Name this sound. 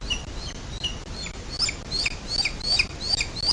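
eagle chick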